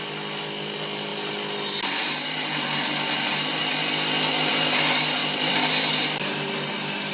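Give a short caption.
Large wood lathe running with a steady hum while a hand-held gouge cuts into the spinning wooden blank, a rough scraping, shaving noise that swells and eases as the tool is worked along the wood.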